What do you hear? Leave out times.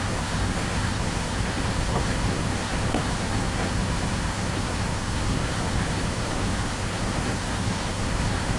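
Loud, steady hiss of recording noise.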